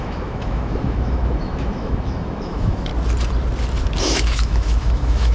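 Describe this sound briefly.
A steel-mesh fence gate being handled.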